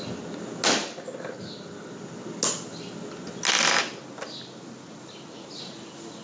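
Three sharp clicks of small hard objects knocking together, the last a brief rattle.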